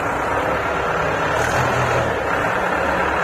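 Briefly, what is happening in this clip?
Backhoe loader's diesel engine running steadily.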